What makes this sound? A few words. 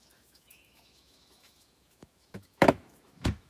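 water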